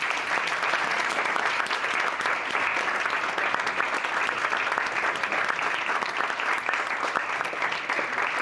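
Audience applauding: dense, steady clapping that breaks out suddenly right at the start and keeps up at an even level.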